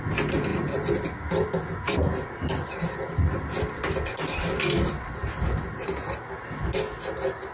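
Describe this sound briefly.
Small screwdriver scraping and picking at sediment and scale packed inside the open end of a copper hot-water pipe: irregular scratching with scattered sharp clicks of metal on metal. The debris is the clog that choked the hot water flow.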